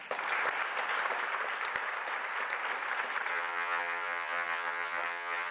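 Audience applauding in a theatre hall. It breaks out suddenly just after the start and keeps up steadily, with single sharp claps standing out from the mass.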